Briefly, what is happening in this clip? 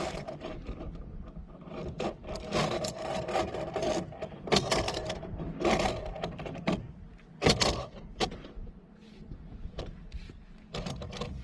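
Irregular scraping, clicking and knocking of hands, shoes and via ferrata clipping gear on steel rungs and a steel cable during the climb, with a few sharper knocks.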